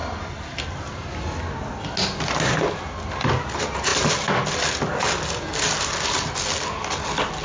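A plastic jar handled and its lid opened with a few sharp clicks and knocks, then peanuts rattling against the plastic as they are shaken out of the jar.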